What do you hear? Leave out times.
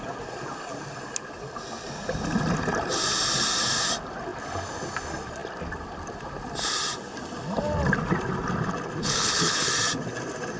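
Scuba diver breathing through a regulator underwater.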